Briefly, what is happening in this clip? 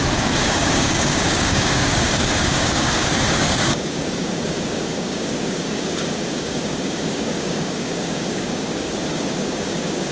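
Rushing white water of a small waterfall and rapids on a rocky river, a steady noise without pitch.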